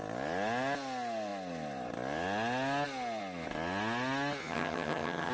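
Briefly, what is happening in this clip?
Stihl 070 two-stroke chainsaw ripping lengthwise through an acacia mangium log, running steadily under load.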